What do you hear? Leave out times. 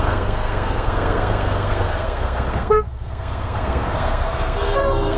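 Motorcycle engine running at low speed in slow traffic.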